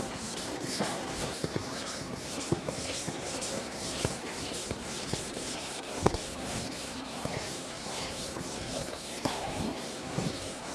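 Chalkboard duster wiping chalk off a blackboard in repeated faint scrubbing strokes, with a single light knock about six seconds in.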